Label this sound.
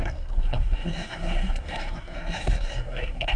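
water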